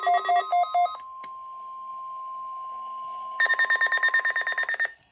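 Weather alert radios going off for a weekly test. A pulsing two-tone alarm beeps about four times a second and stops about a second in, just after a radio's Weather/Snooze button is pressed. A long steady alert tone follows, and near the end a second radio adds about a second of faster, higher beeping that cuts off.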